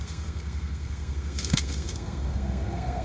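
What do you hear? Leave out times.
Steady low rumble of nearby highway traffic.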